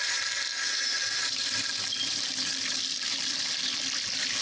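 Cold water running from a kitchen tap in a steady stream onto cooked elbow macaroni, rinsing the drained noodles to stop them cooking.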